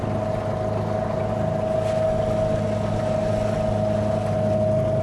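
Newport NT300 electric outboard running flat out at a steady pitch, a constant whine over the wash of water past the small aluminum hull; fairly noisy for an electric outboard.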